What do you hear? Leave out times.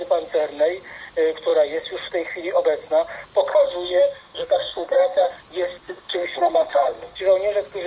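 Continuous speech in a thin, narrow-band voice with no deep bass, as from a broadcast playing through a laptop's small speaker.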